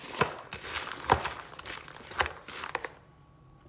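A spatula stirring candy-coated popcorn in a large plastic bowl: irregular scrapes and knocks against the bowl, the loudest about a second in, falling quiet after about three seconds.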